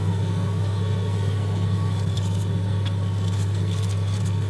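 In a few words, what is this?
machine hum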